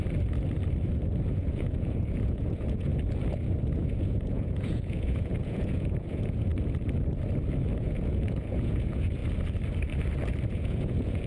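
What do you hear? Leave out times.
Mountain bike ridden fast over a gravel track: steady wind rumble on the camera microphone with the tyres crunching and the bike rattling over loose stones.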